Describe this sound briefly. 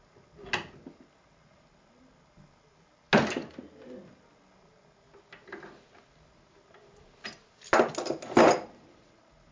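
Metal clanks and knocks of an adjustable wrench and a two-jaw gear puller against a lathe's spindle gear and headstock. The knocks come singly.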